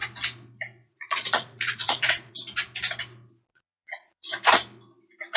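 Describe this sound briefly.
Typing on a computer keyboard: two quick runs of key clicks.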